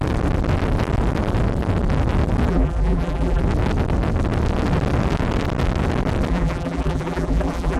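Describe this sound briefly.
Wind buffeting the microphone aboard a motorboat under way on open water: a steady, low rush of air without a break.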